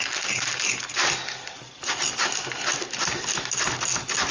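Bonsai root rake scratching through the wet, compacted substrate and circling roots of a rootball: a quick, uneven run of gritty scrapes and clicks, with a short lull about two seconds in.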